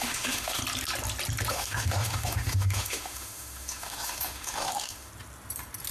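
Water poured from a plastic bottle onto sugar in a kadhai, splashing and crackling as it runs in. The stream thins out and the splashing fades away in the second half.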